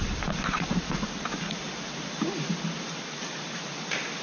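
A few light knocks in the first second, then quiet workshop room tone with a faint steady high whine.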